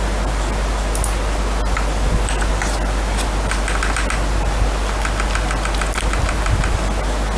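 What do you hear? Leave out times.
Computer keyboard and mouse clicks: scattered single clicks.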